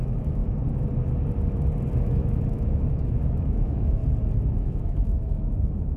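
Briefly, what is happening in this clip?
Car engine and tyre noise heard from inside the cabin while driving, a steady low rumble.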